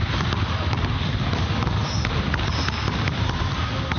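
Basketball dribbled repeatedly on a hardwood court, each bounce a sharp smack, with a few short high sneaker squeaks, over a steady low rumble.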